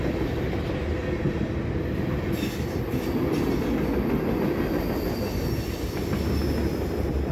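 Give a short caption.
Freight train of tank cars and covered hoppers rolling past close by: a steady rumble of wheels and clatter over the rail joints, with high-pitched wheel squeals coming and going several times.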